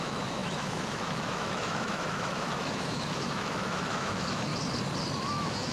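Steady rushing outdoor background noise, even throughout, with a few faint short high chirps.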